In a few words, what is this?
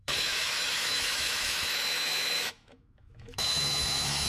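power ratchet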